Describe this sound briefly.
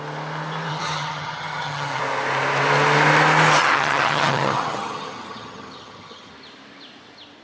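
Muffler-deleted 2021 Honda Civic Sport hatchback driving past.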